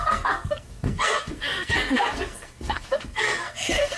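A few people laughing and chuckling in short bursts, with bits of voice among the laughs.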